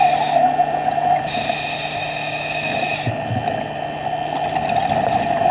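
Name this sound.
scuba regulator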